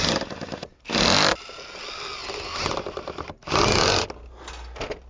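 Cordless drill driving fasteners through Tilcor stone-coated steel roof shingle panels, in three short bursts of about half a second each.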